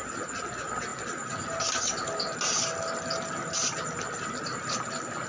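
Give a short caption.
Potato curry gravy simmering in a steel kadai, a steady bubbling hiss.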